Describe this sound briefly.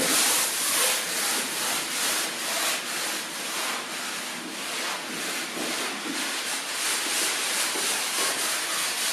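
Paint sponges rubbed and dabbed across a painting surface: a continuous scratchy rubbing made of many short strokes.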